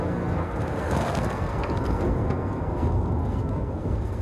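Steady engine and road noise of a police patrol car driving, heard from inside the cabin as a low, even rumble.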